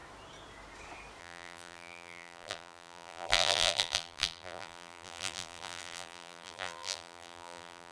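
Sharp clicks and clatter of tools and parts being handled on a workbench, densest and loudest about three and a half seconds in, with scattered clicks after. Faint bird chirps sound in the background early on.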